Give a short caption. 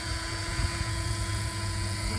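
Radio-controlled scale Gazelle helicopter built on an Align T-Rex 600, flying: a steady whine from its motor and rotors.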